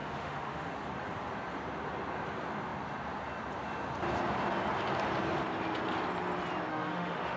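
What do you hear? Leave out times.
Steady outdoor traffic noise.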